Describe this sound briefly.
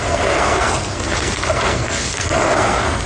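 Hands crumbling a soaked red dirt shape in muddy water: gritty crunching with a few sharp cracks.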